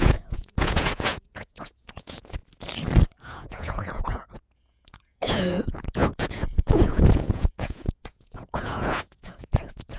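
ASMR mouth sounds made right at the microphone: an irregular run of wet clicks, smacks and breathy puffs, with a brief pause about four and a half seconds in.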